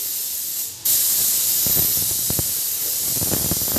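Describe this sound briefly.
Compressed-air paint spray gun spraying: a loud steady hiss, cut off briefly several times as the trigger is released and pulled again.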